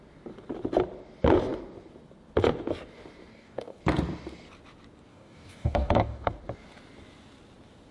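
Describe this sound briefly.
A crumpled tube of oil paint being squeezed and handled over a palette: a series of irregular crackles and knocks.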